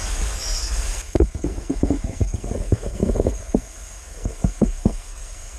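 Muffled handling noise from a camera being worked down inside a hollow tree trunk. A run of small knocks and scrapes against the wood starts about a second in, and a few more follow near the end.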